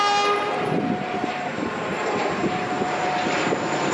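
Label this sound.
train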